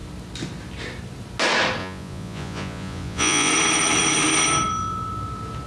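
A sharp clack about a second in, the telephone handset going down. About two seconds later the telephone bell rings once for about a second and a half, then dies away.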